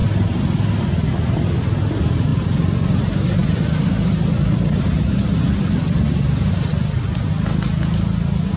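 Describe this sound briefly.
Steady outdoor background noise: a low, engine-like hum under a constant hiss.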